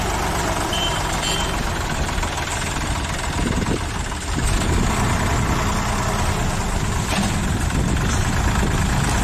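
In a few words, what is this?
tractor engine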